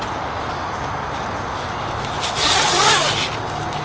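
Nylon strap webbing pulled quickly through a loop on the cart frame, a single zipping rush of about a second, starting about two and a half seconds in.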